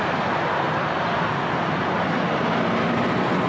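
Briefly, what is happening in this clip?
Road traffic noise.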